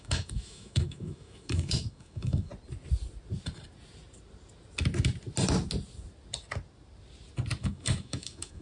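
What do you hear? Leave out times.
Lego bricks being handled and pressed together: irregular small plastic clicks and taps.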